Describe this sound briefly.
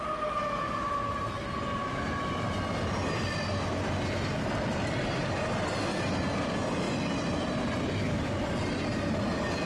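Canadian Pacific diesel freight locomotive's air horn sounding for a grade crossing.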